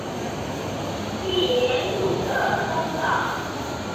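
Indistinct chatter of ferry passengers over the steady rumble of the ferry's engines.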